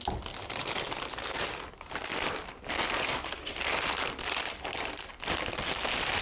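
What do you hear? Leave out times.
Clear plastic packaging crinkling and rustling as a new suspension fork is lifted and unwrapped from its bag over a cardboard box, in irregular handfuls.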